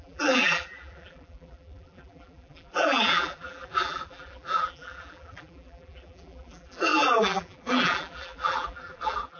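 A man's strained grunts and gasping breaths of effort during a seated overhead dumbbell tricep extension set, one burst per rep. There are three loud ones, each followed by shorter, quicker ones, and they come faster near the end as the set gets harder.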